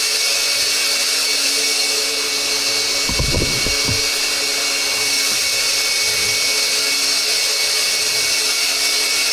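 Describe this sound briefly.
A small electric motor and blower running steadily with a constant whine and hiss.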